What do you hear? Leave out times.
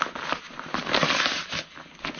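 Nylon shell of a Savage Gear waterproof jacket rustling and crinkling as its hem drawstring is handled.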